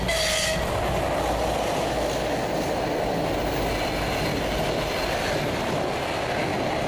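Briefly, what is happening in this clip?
A train passing close by, with a steady loud rumble of wheels on rail.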